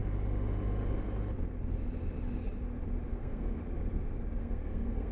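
Motorcycle engine running while riding, with a steady low rumble on the on-bike microphone. The engine note shifts about a second in and then holds a steady hum.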